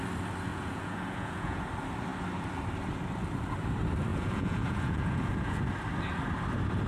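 An FMWorld WD102 Pro rice combine harvester runs steadily while harvesting, its engine and threshing droning at full work. A low rumble grows louder in the second half.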